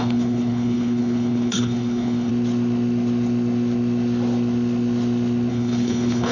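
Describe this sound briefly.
A metal grooming comb clicks lightly a few times as it works through a standard poodle's ear hair, over a steady low electrical hum.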